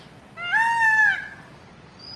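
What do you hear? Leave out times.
Indian peafowl calling.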